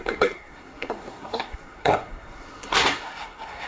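A spoon scooping cooked vegetables out of a pan and knocking against the pan and the glass mason jars: several irregular clinks and knocks, the loudest about three seconds in.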